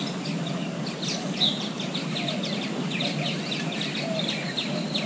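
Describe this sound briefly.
Background chorus of birds: many short, quick high chirps, with a lower wavering calling under them, over a steady low rumble of outdoor noise.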